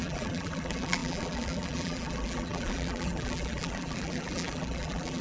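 A steady low rumble of outdoor background noise, with a few faint clicks.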